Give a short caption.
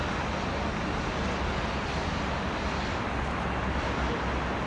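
Steady city traffic noise.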